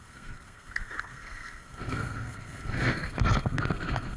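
Soft steady hiss of light rain, then rustling with sharp knocks and thumps on a chest-mounted GoPro's housing as the wearer moves. The knocks start about two seconds in and are loudest near the end.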